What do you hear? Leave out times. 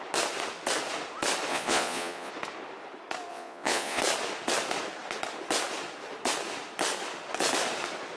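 Aerial fireworks display.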